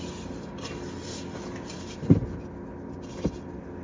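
Hands rubbing and squeezing a crumbly flour, brown sugar and butter topping in a stainless steel mixing bowl, a soft gritty rustling that comes and goes. A thump a little under two and a half seconds in and a lighter tap about a second later.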